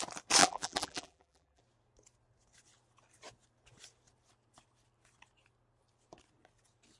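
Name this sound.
card pack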